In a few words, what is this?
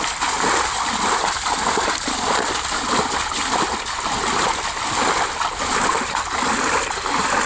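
water splashing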